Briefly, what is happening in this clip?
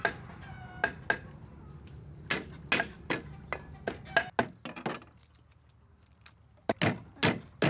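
A cleaver chopping garlic on a round wooden chopping block: sharp knocks in uneven runs with short pauses.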